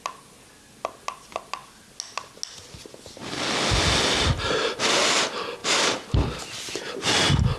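A few light clicks from a vape box mod being handled, then a person blowing out vapor: one long breathy exhale about three seconds in, followed by several shorter puffs.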